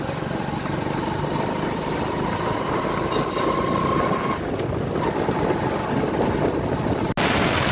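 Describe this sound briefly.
Road traffic noise with a faint engine whine slowly rising in pitch.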